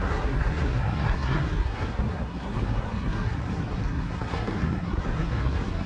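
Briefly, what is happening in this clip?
Steady wind buffeting the microphone, with choppy sea water lapping and splashing against the breakwater.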